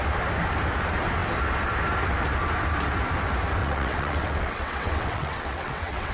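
Wind buffeting the microphone outdoors: a steady, gusting low rumble that eases slightly about four and a half seconds in.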